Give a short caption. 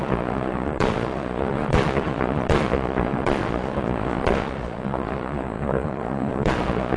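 Fireworks of a large water starmine on a lake.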